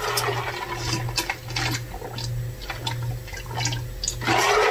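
A person drinking in steady gulps from a large jug: faint swallows about every two-thirds of a second, with a louder sound near the end as the drinking stops.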